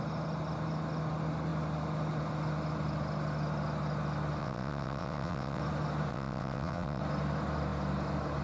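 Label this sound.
truck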